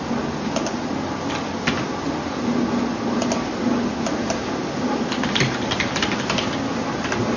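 Computer keyboard typing and mouse clicks, irregular sharp taps that bunch together about two-thirds of the way through, over a steady low hum.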